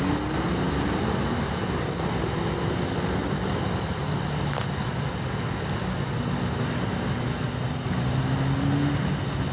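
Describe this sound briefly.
Night chorus of crickets: a steady, high, pulsing trill.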